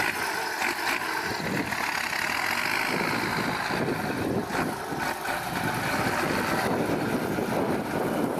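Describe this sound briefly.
New Holland 7840 tractor's diesel engine running steadily under load as it pulls an 18-disc plough through dry, hard soil.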